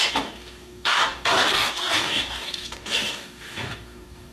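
Thin sawn poplar slices being handled and slid over the saw table: a few short scraping, rustling noises, the loudest at the start and about a second in.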